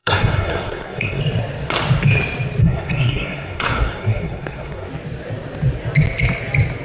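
Sports shoes squeaking in short high chirps on an indoor court floor, with two sharp racket hits on a shuttlecock about two seconds apart, over a low hall rumble.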